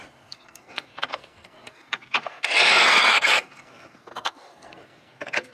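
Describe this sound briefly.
Cordless drill boring holes in a truck's radiator core support.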